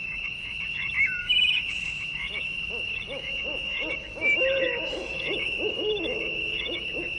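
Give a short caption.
Wildlife-style ambience: a steady, high-pitched pulsing trill.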